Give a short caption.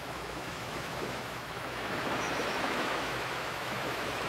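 Small waves washing in over a shallow, flat beach as the tide comes in.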